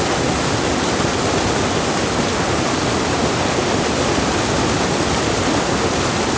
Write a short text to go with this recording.
This area near the Best factory is a strange, surreal, empty landscape, covered in industrial coal waste, plants are beginning to re-establish. It is quiet and rather peaceful. Water black with coal dust gushes from rusty pipes. The sediment settles and the water, somewhat cleaner, flows into the larger pool. It seems relatively uncontaminated as many geese, duck and coots live here. Falcons fly around.